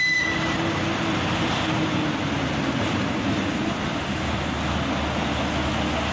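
Narrow-gauge diesel locomotive approaching with its engine running steadily, pulling passenger cars. Its single-tone horn stops within the first second.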